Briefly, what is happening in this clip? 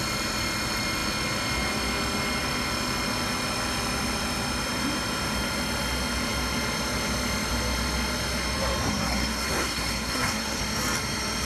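CNC milling machine running: a steady mechanical whine made of several fixed tones over a noisy hiss.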